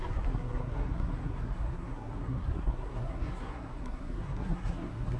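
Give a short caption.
Car engine and road noise heard from inside the cabin while driving, a steady drone.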